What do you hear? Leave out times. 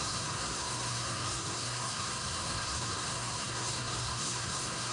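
Commercial 8-quart stand mixer running steadily at high speed, its wire whisk whipping egg whites in a stainless steel bowl.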